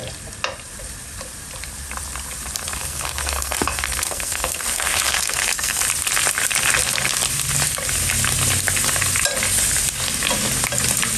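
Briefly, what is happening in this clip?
Hot oil sizzling as flat puri dough discs deep-fry and puff up into round shells in a pan, with a metal slotted spoon clicking against the pan as they are turned.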